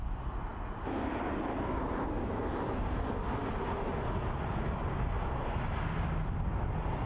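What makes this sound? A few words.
fire truck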